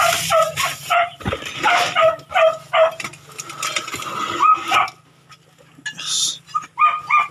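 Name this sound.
dog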